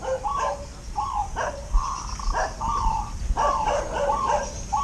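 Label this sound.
dog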